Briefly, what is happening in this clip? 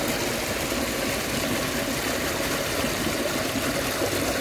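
A shallow, fast-flowing stream rushing and splashing over rocks in a steady, unbroken run of water noise.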